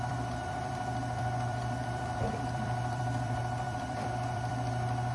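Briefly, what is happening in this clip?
KitchenAid Artisan stand mixer running at one constant speed, its wire whip beating an egg into thick butter-and-sugar cake batter in the stainless steel bowl. A steady motor hum with an even, higher whine above it.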